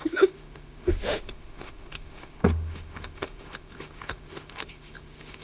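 Close-miked chewing with small wet clicks and crunches of the mouth. There is a single light knock a little under two and a half seconds in.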